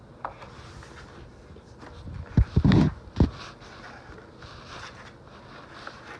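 Paper art prints and a booklet handled and shuffled on a table, with light rustling and a few sharp thumps about two and a half seconds in.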